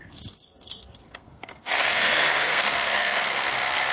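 A few clinks of metal gear being handled, then about two seconds in a battery-powered Milwaukee M18 drill starts and runs steadily, drilling a 1/2-inch bolt hole deeper into granite because it was too shallow.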